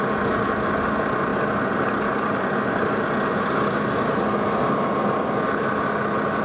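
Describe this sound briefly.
Metal lathe running while a half-inch twist drill in the tailstock cuts into a spinning metal disc blank. It is a steady machine hum with a constant whine, unchanging throughout.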